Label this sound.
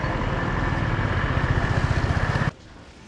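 vehicle horn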